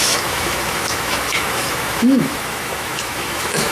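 Table-side eating sounds: a few light clicks of metal chopsticks against a noodle bowl, a short hum that rises and falls about two seconds in, and a sharper knock near the end.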